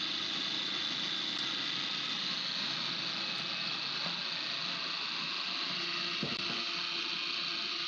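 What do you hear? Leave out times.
Food processor motor running steadily, blending a thick pesto of basil, nuts, garlic and parmesan with olive oil.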